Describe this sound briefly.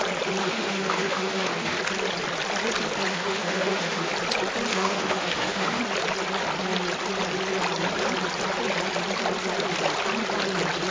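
Steady running-water sound like a stream, unchanging throughout, with a faint low hum underneath that wavers slightly in pitch.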